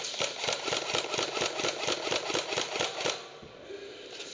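Airsoft gun firing a quick string of about fourteen shots, roughly four a second, for about three seconds, then stopping.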